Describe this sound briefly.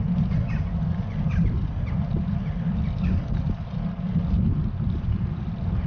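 Wind buffeting the microphone of a camera on a bicycle climbing a road: a steady low rumble that flutters unevenly in level.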